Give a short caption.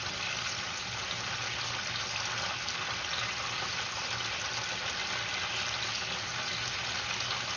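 Battered chicken pieces deep-frying in a pan of hot oil: a steady, even bubbling sizzle.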